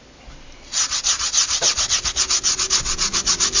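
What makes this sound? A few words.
scrub brush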